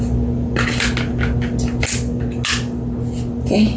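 Sharp clicks of a Glock 43X being handled as a loaded magazine is pushed into its grip. There are three distinct clicks, about one, two and two and a half seconds in, and the last is the loudest.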